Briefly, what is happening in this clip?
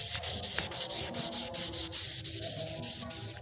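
A sheet of 320-grit sandpaper is rubbed by hand over a wooden slab table top. It makes a dry, high scratching hiss in quick, even back-and-forth strokes that keep going throughout.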